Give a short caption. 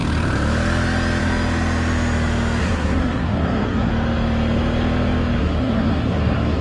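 Can-Am 1000 ATV's V-twin engine running steadily while riding.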